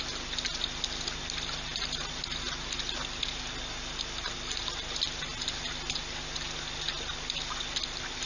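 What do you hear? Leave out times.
Male lion lapping water.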